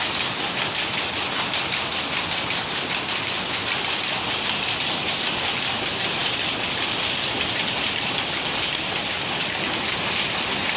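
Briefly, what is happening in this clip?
Power loom running and weaving cloth: a dense, steady, rapid clatter that does not let up.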